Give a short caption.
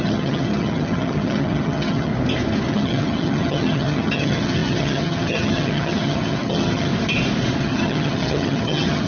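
An egg frying and sizzling in oil in a wok while a metal spatula scrapes and taps against the wok again and again to scramble it.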